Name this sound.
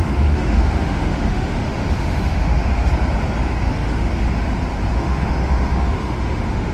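traffic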